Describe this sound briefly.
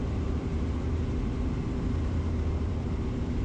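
Light helicopter in cruising flight heard from inside the cabin.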